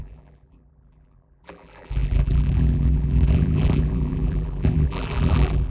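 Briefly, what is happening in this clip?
Carbureted four-cylinder engine of a 1985 Nissan 720 pickup with a Weber 38/38 carburettor, running steadily.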